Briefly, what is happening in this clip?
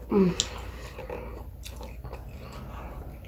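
Close-up chewing and biting of fried chicken, with small crunches and wet mouth clicks. A short voiced sound from the eater.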